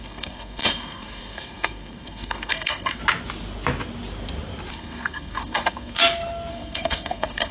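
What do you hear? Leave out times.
Plastic clicks and snaps of an Olympus Trip AF 50 compact film camera being handled, as its hinged film back and battery compartment door are opened.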